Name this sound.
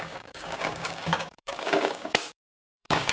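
plastic tray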